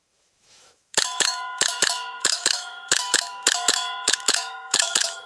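Rapid fire from a CO2 blowback Glock 17 BB pistol, starting about a second in: each sharp pop is followed a moment later by the clang of a BB striking a steel target plate. The ringing of the plates carries on and overlaps from one shot to the next, at roughly two shots a second.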